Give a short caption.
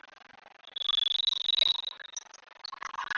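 Volleyball referee's whistle.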